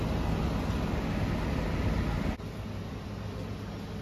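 City street noise: a steady rush of traffic. It drops to a lower level at a cut about two and a half seconds in.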